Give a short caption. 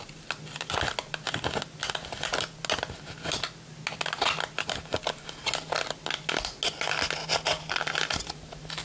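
Thin metal tool scraping and digging pressed highlighter powder out of a plastic compact: an irregular run of crumbly scratching and sharp clicks as the tool catches the pan edge.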